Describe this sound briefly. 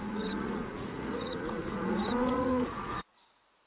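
Cattle mooing.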